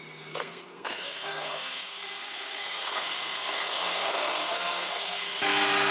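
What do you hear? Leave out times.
Table saw running and cutting through wood board, cut after cut: a steady motor tone under the rasping hiss of the blade in the wood.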